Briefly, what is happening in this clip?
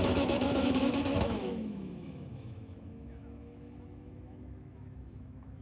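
Two cars making a drag race run, one of them a Toyota GR Supra (MKV). Their engines rev hard at full throttle, rising in pitch and dropping back at each gear change.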